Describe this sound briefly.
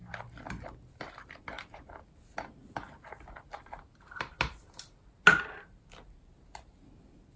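Thick orange paint being worked into white foam in a glass dish with a wooden stick and scraped from a plastic cup: a run of small, irregular sticky clicks and crackles.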